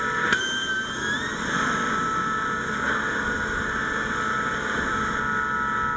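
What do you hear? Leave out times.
Fire hose nozzle spraying a stream of water onto a burned-out vehicle.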